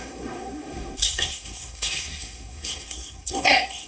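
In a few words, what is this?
cat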